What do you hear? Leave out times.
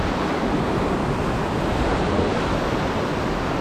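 Ocean surf breaking and washing up the sand in the shallows, a steady rushing wash that swells as each wave comes in, with wind buffeting the microphone.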